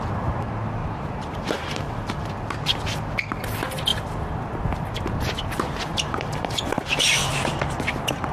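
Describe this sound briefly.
Tennis rally on an outdoor hard court: sharp, irregular pops of racket strikes and ball bounces.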